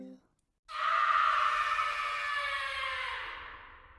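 A woman's long horror-effect scream that starts abruptly about a second in, slides slowly down in pitch and fades away near the end, over a faint low rumble. Before it, the last note of a softly sung lullaby dies away.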